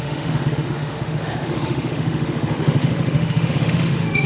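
A small engine idling steadily close by, a low even hum against street noise.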